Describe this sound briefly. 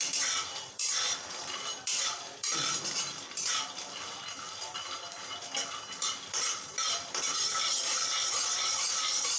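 Raw peanuts being dry-roasted in a metal kadai and stirred with a metal spatula: the spatula scrapes and clanks against the pan and the nuts rattle over the metal.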